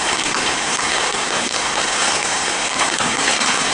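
A knife cutting small dry twigs off a dry spruce branch: scattered faint, crisp clicks and snaps over a low hiss, the sharpest about three seconds in.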